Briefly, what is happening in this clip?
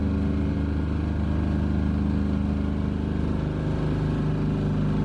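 Hatz diesel engine of a TowerLight VB-9 lighting tower running steadily, driving its 4 kVA generator.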